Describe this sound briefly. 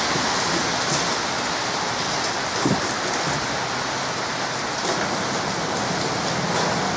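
Steady rain falling outdoors, an even hiss.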